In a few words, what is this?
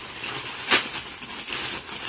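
plastic bag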